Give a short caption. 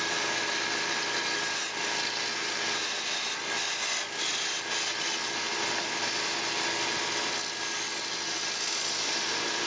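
Wood lathe running with a steady motor whine while a hand turning chisel cuts the spinning wooden blank, giving a continuous hiss of wood being shaved.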